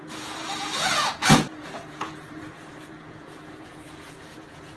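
Cordless drill running for about a second, driving a pocket-hole screw into a wooden frame runner, then a single sharp knock, the loudest sound, and a smaller click.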